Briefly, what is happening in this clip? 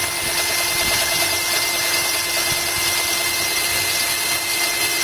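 Cordless drill running steadily.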